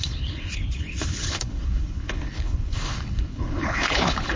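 Light handling clicks and rustles, then, about four seconds in, a short water splash as a large pike is lowered back into the water beside a float tube.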